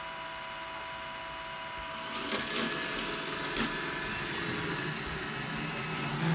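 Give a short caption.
iRobot Roomba j7 robot vacuum running, a steady motor whine with a few fixed tones as it drives back to its Clean Base.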